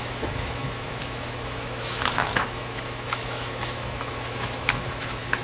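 Pages of a paperback picture book being turned by hand: soft paper rustles and light taps, with a cluster of rustling a little over one and a half seconds in, over a faint steady hum.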